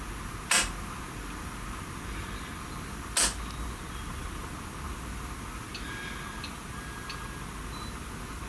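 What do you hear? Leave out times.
Relays inside a Schlumberger Stabilock SI 4031 communication test set clicking as its self-check steps through the unit's circuits.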